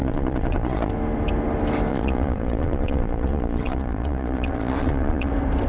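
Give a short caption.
A 2006 Pontiac G6 braking while driving, heard from inside the cabin: steady road and engine noise with a fast rattle of small ticks, as the front end vibrates on severely warped front brake rotors.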